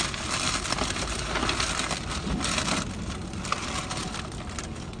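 Paper rustling and crinkling as a brown paper takeout bag and the white paper wrapping inside it are handled. It is densest for the first three seconds or so, then fainter, with a few small clicks.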